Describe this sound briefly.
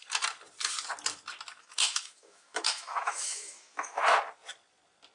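Irregular sharp clicks and light rattles of small laptop screws and hand tools being handled against a plastic laptop base. They come in scattered clusters with short quiet gaps between them.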